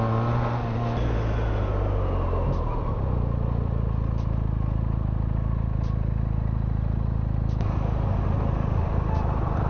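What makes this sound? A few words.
motorcycle engine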